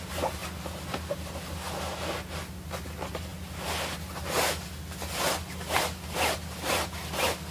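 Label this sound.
fabric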